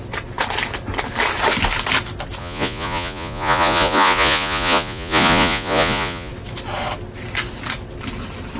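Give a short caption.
A sealed trading-card hobby box being torn open, its wrapper and cardboard ripping, and the foil card packs inside crinkling as they are taken out and set down. It comes in irregular bursts of tearing and rustling with sharp clicks.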